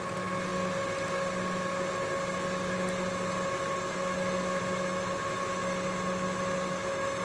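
Steady hum and whir of a running desktop PC's cooling fans, with several steady tones held through it.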